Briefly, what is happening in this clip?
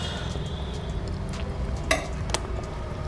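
Metal serving spoon clinking against a ceramic serving dish as curry is scooped and ladled out: a few short, separate clinks over a low steady background.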